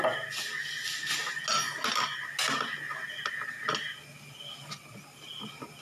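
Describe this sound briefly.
Scattered clicks, taps and knocks of a screwdriver and metal parts as an amplifier board with a finned aluminium heatsink is unscrewed and handled.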